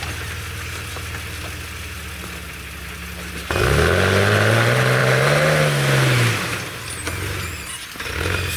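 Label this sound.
engine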